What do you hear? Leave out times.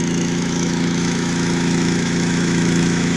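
Riding rice transplanter's small engine running at a steady speed, growing gradually louder as the machine comes closer.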